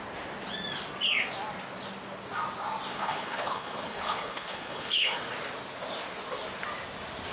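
Birds calling: many short chirps and whistles, with two loud falling whistled notes, one about a second in and another about four seconds later.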